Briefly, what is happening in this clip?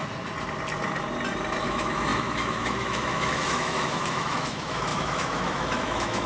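A DAF diesel tractor unit hauling a loaded flatbed trailer drives past: engine running steadily under the sound of the tyres on the road, rising and easing as the rig goes by.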